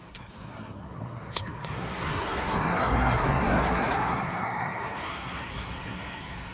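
A box truck passing on the road: tyre and engine noise swells to a peak about two and a half to three and a half seconds in, reaching about 73 dB(A) at the roadside, then slowly fades as it moves off. A brief sharp click comes a little before one and a half seconds in.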